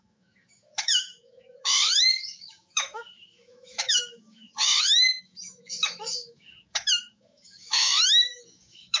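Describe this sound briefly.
Alexandrine parakeet calling.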